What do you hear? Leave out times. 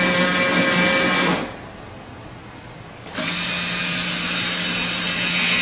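Small electric gear motors of a model factory whirring as its conveyors and gantry robot arms move, starting and stopping in turn.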